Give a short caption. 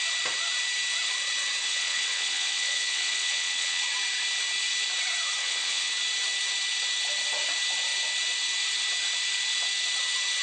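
Warco Super Mini Lathe running steadily with a high whine, its turning tool cutting a spinning brass bar.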